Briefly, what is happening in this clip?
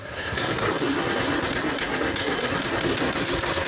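Wood chipper's engine running.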